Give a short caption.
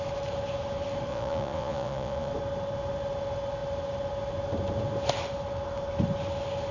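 Steady machine hum with one constant tone, from an unseen motor or appliance, with a few short clicks and light rustles from vinyl roof material being rolled and smoothed over a car roof.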